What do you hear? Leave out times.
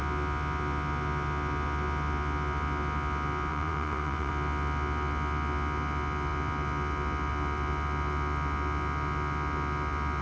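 Cabin drone of an Airbus A321's CFM56 turbofan engines running at steady power, heard from a window seat inside the cabin: a low hum with several steady whining tones above it, unchanging throughout.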